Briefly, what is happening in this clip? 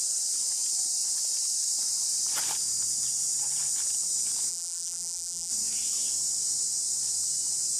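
Steady high-pitched insect chorus, an even unbroken drone, with a few faint clicks.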